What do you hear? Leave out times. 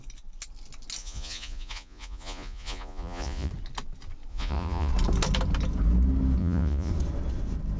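Scattered clicks and knocks.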